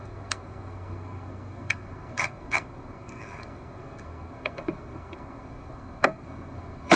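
A few light clicks and taps of a socket being fitted onto the mower's 14 mm rear-wheel bolt. Then, near the end, a loud, short burst from a Porter-Cable cordless impact driver starting to work the bolt loose.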